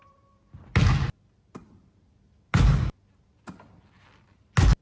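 Volleyball thuds in a gym hall, three loud ones about two seconds apart, each with a short echo, as the ball is repeatedly back-passed and comes down again.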